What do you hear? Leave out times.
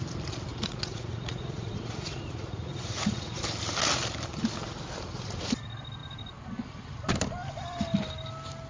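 Sapodillas being picked by hand: leaves and branches rustling.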